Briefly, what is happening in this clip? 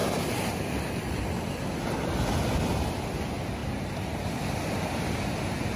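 Ocean surf breaking and washing up a sand beach, a continuous rushing that swells a little now and then, with wind buffeting the microphone.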